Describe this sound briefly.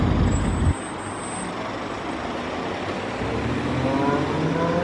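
Alexander Dennis buses passing close. First an Enviro400H hybrid double-decker's engine runs as it comes round the roundabout. After a sudden cut, an Enviro200 single-decker's diesel engine pulls away, rising and falling in pitch as it accelerates, with other road traffic around it.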